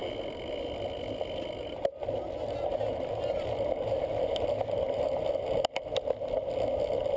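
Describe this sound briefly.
Steady rumble of a cyclocross bike riding over a bumpy grass course, picked up by a handlebar-mounted camera with wind on its microphone, broken by a few short dropouts.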